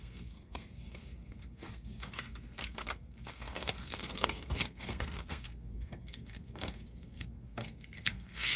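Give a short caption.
Packaging being handled by hand: irregular crinkling and tearing, in uneven clusters of crackles.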